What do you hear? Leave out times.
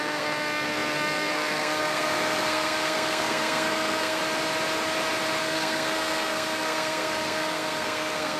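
Brushless electric motor and propeller of an FX-61 flying wing in flight, heard from the onboard camera as a steady whine over a constant hiss. The pitch drifts only slightly up and down.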